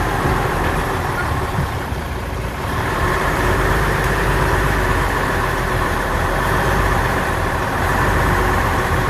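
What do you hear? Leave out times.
Heavy diesel truck engine running steadily.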